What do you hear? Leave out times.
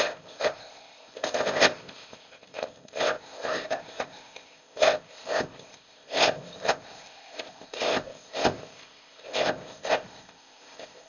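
Chris Reeve Sebenza 21 folding knife with its factory 40° V edge in S35VN steel cutting repeatedly through rope on a wooden block.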